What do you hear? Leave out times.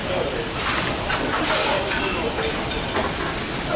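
Hot sauté pan just hit with vegetable stock, sizzling and hissing steadily as the liquid boils on the hot metal around the pan-fried Dover sole.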